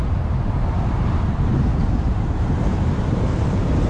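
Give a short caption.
Wind buffeting the microphone over the steady low rumble of a car driving along a paved road.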